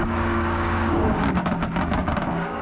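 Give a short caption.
BMW 340i's B58 turbocharged inline-six through a catless downpipe and an open-valve M Performance exhaust. It cruises at light throttle.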